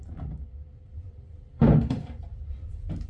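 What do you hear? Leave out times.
Silicone spatula stirring thick batter in a bowl.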